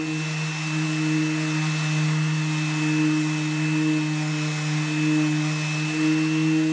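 DeWalt random orbital sander with 40-grit paper running on a mahogany plywood deck, sanding off old paint and primer, together with the shop vac drawing its dust. A loud, steady motor hum with a thin high whine over a hiss of abrasion.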